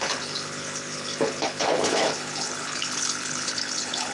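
Aquarium water trickling and splashing at the surface, plausibly from the external filter's return, over a steady low hum. There are a few louder bursts of noise about one and a half to two seconds in and again near the end.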